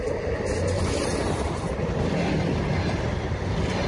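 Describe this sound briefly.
DR1AM diesel multiple unit approaching and passing close by at speed.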